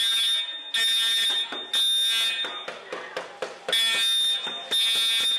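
EST Integrity fire alarm horns sounding a high, harsh tone in the temporal-three evacuation pattern: three blasts, a pause of about a second, then two more. In the pause comes a quick run of knocks, a fist rapping on a door.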